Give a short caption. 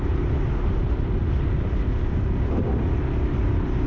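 Honda Super Cub C125's 125 cc single-cylinder four-stroke engine running steadily while riding along, a constant loud drone with riding noise.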